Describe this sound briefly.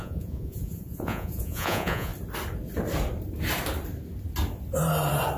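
Irregular light metal clinks and knocks, some with a brief ring, as a boxed lower A-arm is worked into the front suspension mounts of a Can-Am X3 side-by-side.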